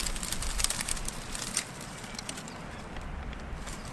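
Small dry kindling twigs crackling and snapping: a quick run of light clicks for about the first two seconds, one sharper snap, then only faint ticks.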